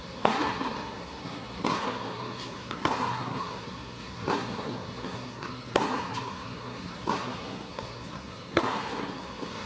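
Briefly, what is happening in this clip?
Tennis rally on an indoor court.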